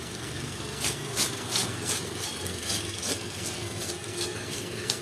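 Knife scraping along the flank of a large Chinese bahaba (yellow croaker), scaling it in short raspy strokes, about two or three a second.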